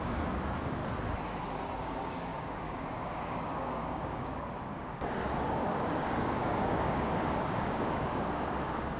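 Street traffic noise, a steady hum of passing cars, which jumps suddenly a little louder about five seconds in.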